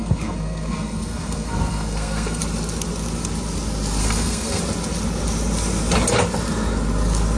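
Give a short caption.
JCB backhoe loader's diesel engine running steadily under load as the backhoe digs into a hillside, with scattered sharp knocks and cracks as the bucket tears through soil and tree roots.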